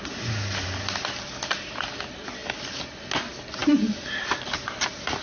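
Paper envelope being handled and opened by hand: scattered crinkles and crackles of paper, the sharpest about three seconds in.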